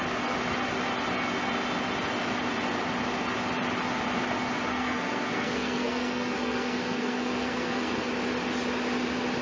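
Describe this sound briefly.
Power Curber slipform curb machine running with a steady engine hum whose tones shift a few times.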